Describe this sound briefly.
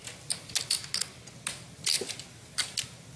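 Poker chips clicking against one another as a player handles them at the table: many short, sharp clicks, irregular and often in quick runs.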